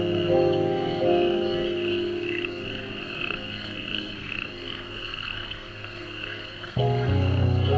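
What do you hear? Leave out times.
Meditation track.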